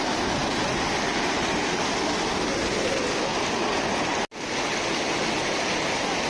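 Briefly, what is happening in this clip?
Fast mountain stream rushing over rocks.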